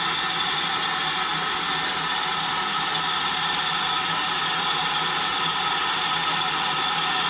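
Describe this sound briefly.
Steam hissing steadily from GWR 5700-class pannier tank locomotive 3738 as it stands in steam.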